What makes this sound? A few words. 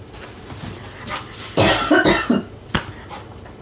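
cough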